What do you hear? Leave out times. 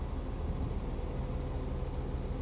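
Freightliner M2 tow truck's diesel engine running with the PTO-driven hydraulics working as the wheel lift extends: a steady low drone.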